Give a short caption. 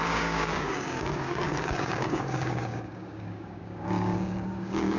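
Race car engines running at speed, their pitch rising and falling as they go by.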